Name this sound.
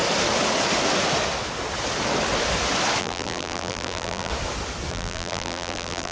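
ocean waves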